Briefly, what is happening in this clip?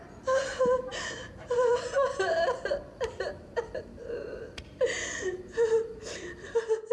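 A frightened woman gasping and breathing hard, with short whimpers and sobbing cries.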